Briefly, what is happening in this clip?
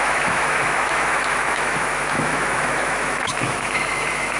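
Crowd applause from spectators, gradually dying away, with a few sharp ticks.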